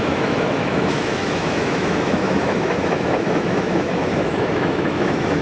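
Freight wagons loaded with tank containers rolling past, a steady rumble of wheels on rail. A thin, high wheel squeal comes in about a second in and is sharpest near the end.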